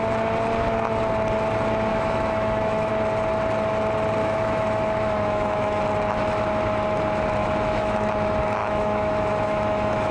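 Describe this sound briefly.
Maxi Swift RC flying wing's motor and propeller running in flight, heard from the onboard camera as a steady whine over wind rush.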